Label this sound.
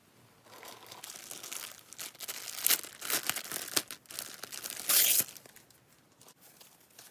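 package unboxing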